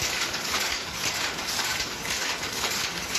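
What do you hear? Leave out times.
Power loom running at speed while weaving a Banarasi silk saree: a loud, steady, rhythmic mechanical clatter.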